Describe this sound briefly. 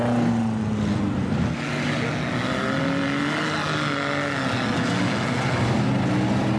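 Engines of lifted off-road mud trucks revving hard as they drive through deep mud, the pitch rising and falling repeatedly.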